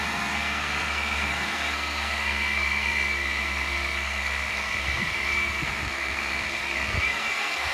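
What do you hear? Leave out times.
Electric power drill boring injection holes into the mortar joints of a stone wall for a drill-and-inject damp-proof course, running with a steady high whine.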